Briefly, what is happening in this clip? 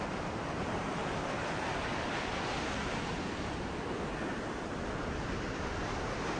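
Steady loud rush of surf and wind, with wind buffeting the microphone.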